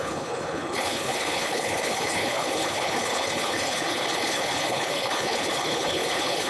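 Milling machine with an end mill cutting down the top of a valve guide in an aluminium Porsche 911 cylinder head. The spindle runs steadily, and a harsher, higher cutting sound joins it from about half a second in, easing off shortly before the end.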